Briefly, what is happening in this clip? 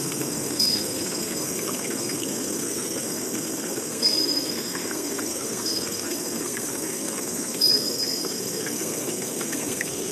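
Steady running or pouring water.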